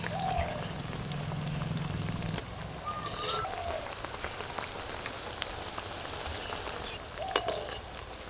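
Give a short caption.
Spiral semolina pitha deep-frying in hot refined vegetable oil in a kadai: a steady sizzle with fine crackling, broken by a few sharp clicks.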